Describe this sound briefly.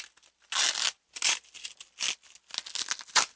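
Plastic packaging wrap being torn and pulled open by hand, in irregular bursts of tearing and crinkling.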